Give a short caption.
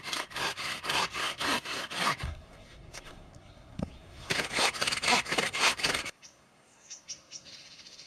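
Wood being split by batoning a knife through it on a chopping block.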